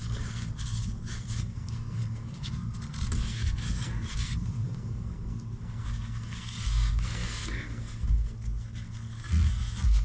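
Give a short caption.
A cloth rag rubbing and scrubbing in short strokes inside a tractor PTO housing, cleaning dirt out of it.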